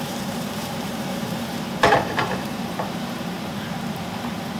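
Sliced bay bolete mushrooms sizzling in a frying pan over the steady hum of a kitchen extractor fan. About two seconds in the pan clatters as it is set down on the gas hob's grate, and a lighter knock follows a second later.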